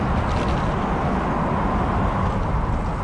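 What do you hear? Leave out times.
City road traffic heard from a bicycle-mounted action camera: a steady low rumble of wind on the microphone and road noise, with cars and buses passing.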